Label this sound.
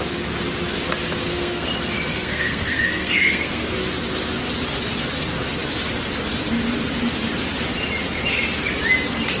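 bird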